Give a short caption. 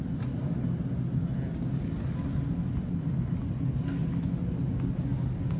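Shopping cart rolling across a store floor: a steady low rumble with light scattered clicks and rattles.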